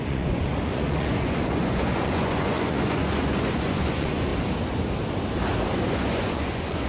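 Ocean surf breaking and washing up a sandy beach, a steady rush of water that swells loudest about two to three seconds in.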